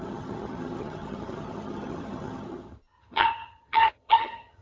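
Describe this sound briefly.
A dog barking: a quick run of about five sharp barks.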